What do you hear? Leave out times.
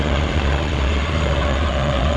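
Kubota L5018 tractor's diesel engine running under load while it drives a rear-mounted rotary tiller through dry soil. The engine is loud and steady.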